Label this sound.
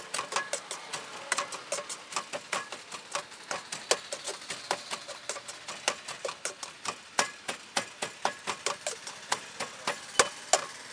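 wok stirring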